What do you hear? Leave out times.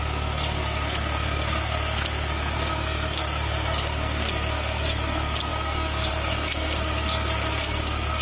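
Ghazi tractor's diesel engine running steadily under load, driving a tubewell pump through its PTO shaft.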